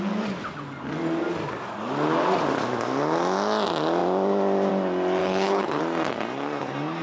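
Toyota Celica GT-Four ST185 Group A rally car's turbocharged four-cylinder engine driven hard past the spot, its revs rising and dropping several times through gear changes and lifts. It is loudest just after halfway, and a few sharp cracks come in the second half.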